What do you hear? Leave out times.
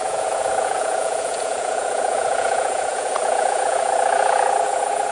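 Sendaren hummer on a 2-metre gapangan kite droning in the wind, with the deep 'ngungkluk' tone.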